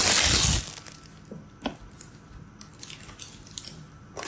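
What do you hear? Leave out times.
Thin clear plastic bags crinkling and rustling as hands pull vinyl figures out of them.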